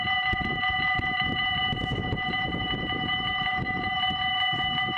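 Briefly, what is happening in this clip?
Level-crossing warning bells ringing rapidly and without a break as the crossing activates and the half barriers come down, with an irregular low rumbling noise underneath.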